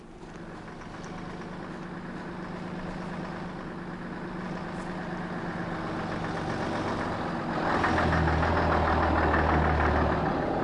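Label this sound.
bus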